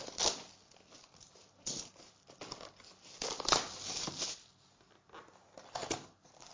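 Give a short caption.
Cardboard trading-card box being opened by hand: tearing and crinkling of card and wrapper in a string of short rustles.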